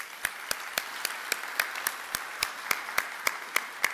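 Audience applauding, with one person's crisp claps close to the microphone standing out over it, evenly paced at about four a second.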